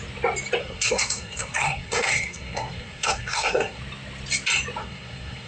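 Irregular sharp metal clicks and clinks of a hand tool working the service valves of a split air-conditioner's outdoor unit during a pump-down, over a low steady hum.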